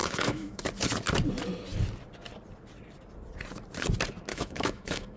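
A deck of tarot cards being shuffled and handled in the hands: two flurries of quick, crisp card slaps and flicks, the first in the opening second and a half and the second around four seconds in, with a short lull between.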